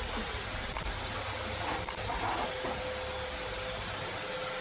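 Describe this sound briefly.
A workshop power tool running with a steady hiss and a hum.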